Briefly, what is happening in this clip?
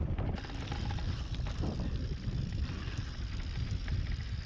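Wind buffeting the microphone of a mountain bike rider's action camera, over a steady low rumble of the bike rolling along a dirt trail.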